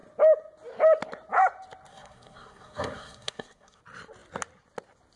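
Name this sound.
dog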